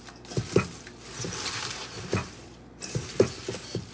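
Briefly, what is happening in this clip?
Hands tossing fresh leafy greens (watercress, spinach and kale) in a large stainless steel bowl: leaves rustling, with irregular soft thumps as the hands plunge in and turn them over.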